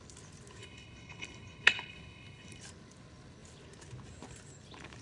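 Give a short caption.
Feet shuffling and crunching faintly on a gravel path during tonfa drills.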